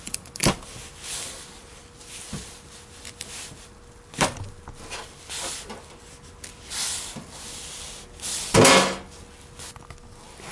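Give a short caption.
Mini flint sparker struck again and again to throw sparks onto tinder tabs.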